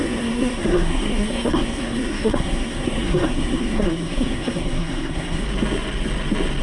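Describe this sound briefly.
Recorded heart sounds with a diastolic (pericardial) knock.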